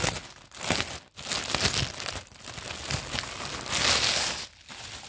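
Clear plastic packaging around folded garments crinkling as hands handle and unwrap it, in irregular bursts, loudest about four seconds in.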